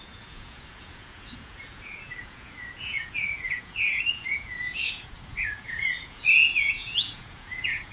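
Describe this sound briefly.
Songbirds singing in three spells of quick chirps and trills over a faint steady hiss.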